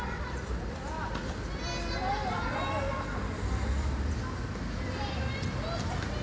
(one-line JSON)
{"title": "Cl. 4 Sur, Bogotá, Colombia - park at 3pm", "date": "2021-05-27 15:30:00", "description": "Children and adolescents playing soccer while vehicles circulate in the surroundings", "latitude": "4.59", "longitude": "-74.09", "altitude": "2577", "timezone": "America/Bogota"}